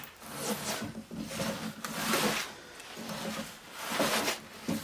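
Veritas scrub plane cutting along a Douglas fir plank, each push a rasping stroke of the thick, cambered blade tearing off scalloped shavings for rough stock removal. Several strokes follow one another, one every second or so, the loudest in the middle.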